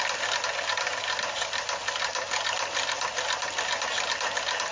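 Doll 365 twin-cylinder toy steam engine running on live steam: a rapid, even clicking from the cranks and rods over a steady hiss.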